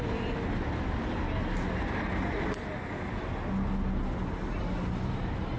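Steady city street traffic noise, the low hum of passing cars, with a single sharp click about two and a half seconds in.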